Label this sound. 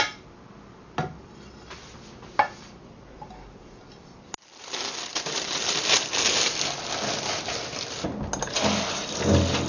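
water tap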